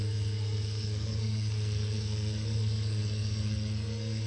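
Festool random orbital sander running steadily while rough-sanding small wood blocks: a constant motor hum with an even hiss of abrasive on wood over it.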